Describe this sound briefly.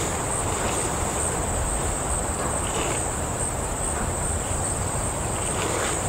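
Steady high-pitched insect trill. Now and then there are brief rustles and clicks of tent fabric and a tent pole being handled.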